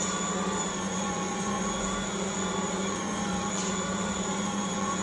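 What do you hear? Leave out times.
Ankarsrum Original Assistant stand mixer running steadily, its motor turning the steel bowl while the roller kneads pizza dough: a constant hum whose higher tones waver in a slow, regular cycle, with a few faint ticks.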